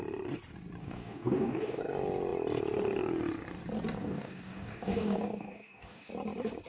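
Lions growling and snarling in a fight: lionesses driving back a male lion that is attacking their cubs. There are two long, drawn-out growls, one starting about one and a half seconds in and another about four seconds in, and shorter ones near the end.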